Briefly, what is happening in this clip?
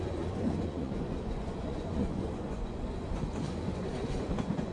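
Narrow-gauge (750 mm) steam-hauled train running along the track: a steady rolling rumble of coaches and wheels on the rails, with a sharp click from the wheels now and then.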